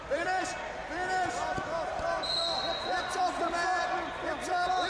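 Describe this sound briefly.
Wrestling gym ambience: a steady hubbub of voices and shouts from around the hall, cut by about eight short referee whistle blasts from the surrounding mats, with occasional thuds and slaps of bodies on the mats.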